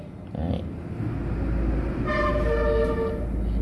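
A low rumble that builds up, with a horn sounding for about a second midway, as from a heavy road vehicle passing and honking.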